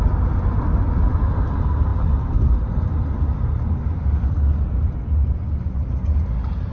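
Steady low rumble of road and engine noise heard from inside a moving taxi.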